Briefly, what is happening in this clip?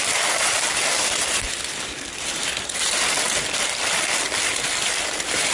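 Rustling and crunching of dry leaf litter and leafy undergrowth as someone pushes through and a gloved hand works among the leaves.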